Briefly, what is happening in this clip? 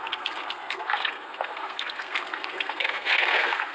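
Water splashing and trickling around a small wooden fishing boat, a steady wash broken by many small irregular splashes.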